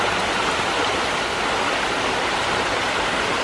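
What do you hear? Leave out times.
Shallow rocky creek flowing over stones: a steady, even rush of water.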